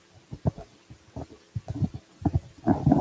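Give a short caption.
Handling noise from a clip-on lapel microphone being passed over and fitted: irregular dull bumps and rustles against the mic.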